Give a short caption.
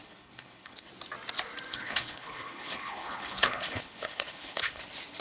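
Scattered small clicks and light metallic taps from hands working wire ring terminals and screws on a power supply's finned metal heatsink, where new power transistors are being mounted.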